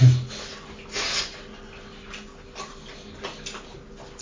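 Close, wet eating sounds of people eating by hand: chewing, lip smacking and finger-licking, with small clicks throughout. A brief low hum right at the start is the loudest sound, and a short hissing slurp comes about a second in.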